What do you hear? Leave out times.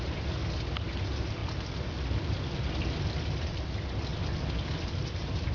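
Steady, heavy rain pouring down and splattering on surfaces.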